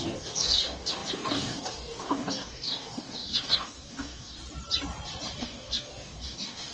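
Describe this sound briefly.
Small birds chirping in rapid, irregular bursts. Water buffalo calves feed from a stone trough beneath them.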